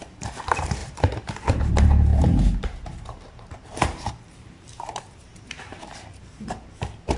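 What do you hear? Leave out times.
Handling noise of a paper-covered cardboard cylinder: scattered rustles, taps and clicks.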